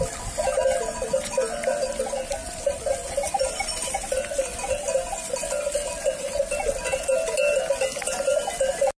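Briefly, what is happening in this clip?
Bells on a grazing flock of sheep clanking irregularly and without pause, many bells overlapping.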